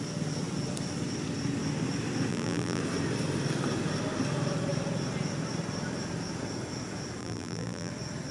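An insect trilling: a high, evenly pulsing note held on one pitch, over a low steady background rumble.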